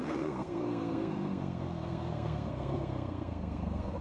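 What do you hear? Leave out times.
Yamaha racing quad's engine heard on board at speed, its revs climbing and falling again and again as the quad accelerates and slows around the track, with rattles and knocks throughout.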